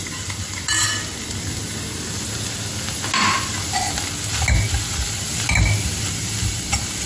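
Chopped vegetables sautéing in butter in a stainless steel kadai, a faint steady sizzle, while a steel spoon stirs them and clinks sharply against the pan about four times.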